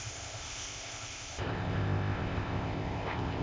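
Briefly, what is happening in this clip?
Steady engine running.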